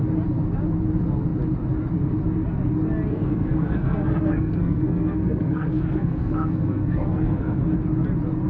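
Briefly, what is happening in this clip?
Jet airliner engines heard inside the cabin, running steadily at taxi power with a constant hum.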